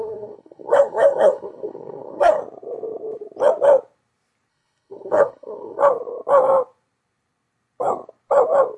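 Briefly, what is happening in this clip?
Dog barking repeatedly in quick runs of two to four sharp barks, with short pauses between runs.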